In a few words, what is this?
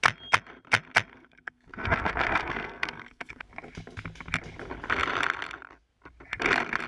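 foliage rustling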